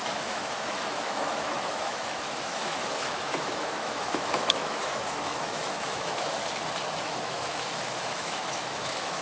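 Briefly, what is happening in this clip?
Steady rain falling, an even hiss.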